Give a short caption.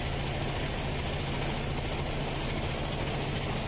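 Riverboat engine running steadily under way: a constant low drone, with the rush of churning water from the wake over it.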